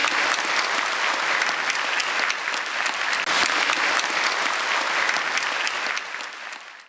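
Audience applauding: a steady round of hand-clapping that fades and then cuts off suddenly near the end.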